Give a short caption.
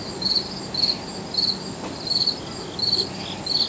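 An insect chirping steadily.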